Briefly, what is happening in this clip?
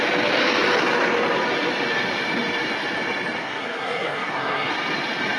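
Class 390 Pendolino electric train approaching and passing at speed, a swelling rush of wheel and motor noise with a faint steady whine.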